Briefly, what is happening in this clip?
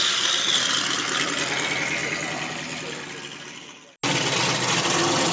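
Drag cars' engines revving hard.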